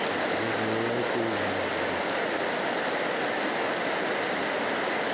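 Shallow rocky river rushing over stones in small rapids: a steady, even rush of water.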